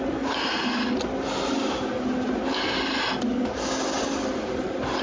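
Hard breathing through a firefighter's SCBA face mask: three rushing, hissing breaths through the regulator, with small valve clicks, over a steady low hum.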